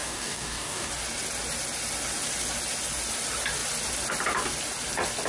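Broccoli florets sizzling steadily in garlic and olive oil in a frying pan, with a few light clicks and taps about four seconds in.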